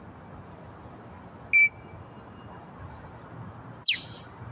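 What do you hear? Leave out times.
African grey parrot calling.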